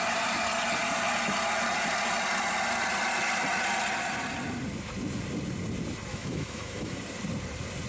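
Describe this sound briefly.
Standing LNER A4 steam locomotive 60007 Sir Nigel Gresley hissing steam loudly and steadily.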